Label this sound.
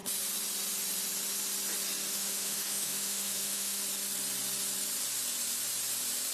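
spray nozzle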